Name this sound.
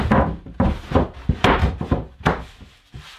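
cordless drill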